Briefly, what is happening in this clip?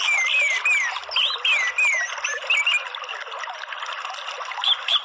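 Orange-headed thrush (anis merah) singing in bursts of quick, rising and falling whistled notes, separated by short pauses, over a steady rush of running water.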